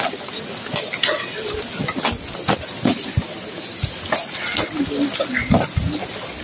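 Mostly quiet, with scattered faint clicks and rustles from people shifting about, and one louder low thump near the end.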